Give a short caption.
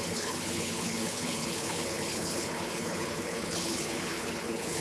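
Steady rushing noise over a low, even machine hum in a commercial kitchen.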